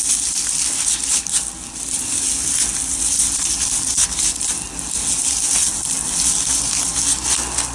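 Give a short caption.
Crochet hook working stiff, glossy tape yarn in continuous single crochet: a steady stream of small crinkling rustles and light clicks as the yarn is pulled through the stitches.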